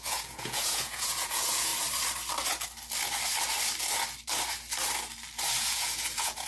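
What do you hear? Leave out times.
Crushed glass being stirred with a wooden stir stick in a plastic cup while alcohol ink is mixed in to colour it: a continuous gritty scraping with irregular small clicks.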